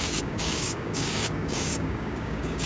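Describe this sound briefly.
Airbrush spraying paint onto a diecast model truck body: a steady hiss of air and paint that cuts off briefly many times and starts again.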